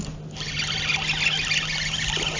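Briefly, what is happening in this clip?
Spinning reel being cranked to bring in a hooked fish: two sharp clicks first.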